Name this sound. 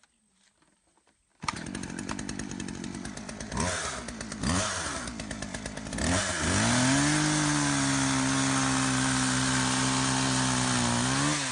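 chainsaw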